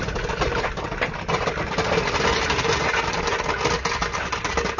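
Small jack wheels and tyres rolling over rough asphalt: a steady rattling rumble with rapid small clicks, made as a stripped pickup frame is pushed along by hand.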